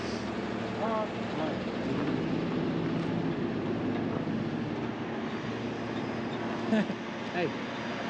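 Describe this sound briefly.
Heavy rotator wrecker's diesel engine running steadily with its hydraulics working the boom and winch line.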